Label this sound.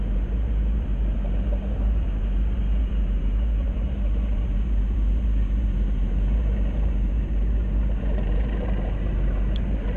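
diesel locomotive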